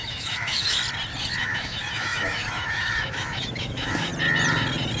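Wetland birds calling: a steady string of short, arched, nasal call notes, two or three a second.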